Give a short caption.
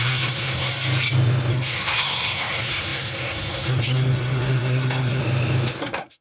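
Table saw running.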